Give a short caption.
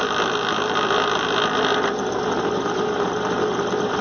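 Drill press motor running steadily while a tiny drill bit bores into small plastic posts. A higher, grainier sound comes and goes in several stretches as the bit cuts.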